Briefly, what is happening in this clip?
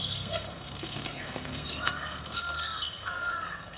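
Small birds chirping in short, repeated calls, with scattered sharp clicks and taps, a few of them louder than the birds.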